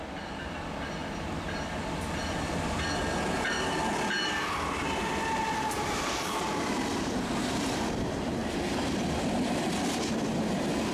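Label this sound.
freight train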